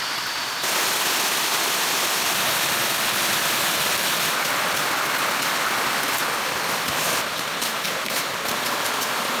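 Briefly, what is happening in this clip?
Steady rushing outdoor noise, like running water.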